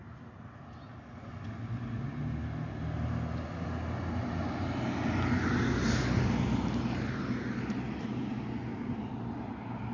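A vehicle driving past on the street: its engine hum and tyre noise get louder, peak about five and a half seconds in, then fade away.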